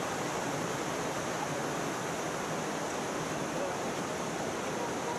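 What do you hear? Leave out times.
Mountain stream rushing over rocks below a wooden footbridge.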